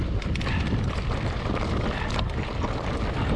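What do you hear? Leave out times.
Wind buffeting the microphone during a ride over rough ground: a steady, loud low rumble with scattered sharp clicks and rattles.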